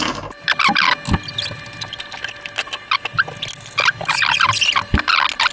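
Small parts of a disassembled GoPro Hero 7 Black, its lens module and circuit board, handled by hand: an irregular run of light clicks, taps and brief scrapes of plastic and metal.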